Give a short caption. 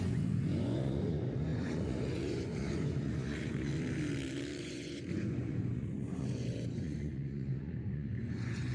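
Several 230cc dirt bikes racing on a dirt track. Their engines rev up and down as the riders work the throttle through the course, and the overlapping pitches keep rising and falling.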